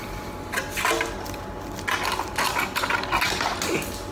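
Plastic seasoning sachet being torn open and crinkled by hand: short crackling bursts about half a second in, then a longer run of crackles from about two seconds to nearly four.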